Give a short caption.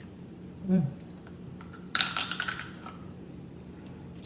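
Crab leg shells being cracked and pulled apart by hand: scattered sharp cracks and snaps.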